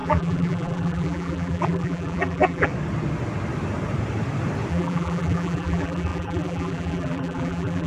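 Caged gamecock rooster clucking in short calls: two just after the start, then a quick run of three or four about two to three seconds in, over a steady low background hum.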